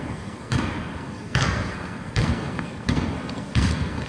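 Basketball dribbled on a hardwood gym floor, a slow, even bounce about every three-quarters of a second, each bounce echoing through the hall.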